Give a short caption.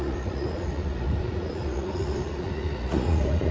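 E233-7000 series commuter train car standing at a platform with its doors open, with a steady hum.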